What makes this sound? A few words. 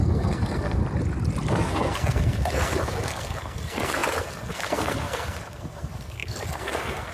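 kayak splashing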